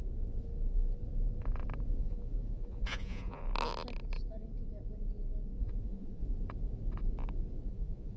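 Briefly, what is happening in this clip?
Steady low rumble of a Land Rover Discovery 3 driving along beach sand, heard from inside the cabin.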